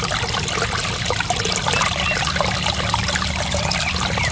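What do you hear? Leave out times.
Shallow water in a drainage ditch trickling over a small drop and splashing among rocks, a steady babble with many small splashes.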